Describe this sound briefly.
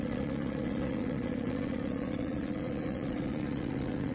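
Quincy QT-5 5 hp piston air compressor running steadily under its electric motor, a loud even mechanical drone with a pumping rhythm.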